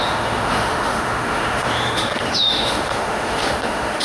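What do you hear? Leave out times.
Birds calling outdoors.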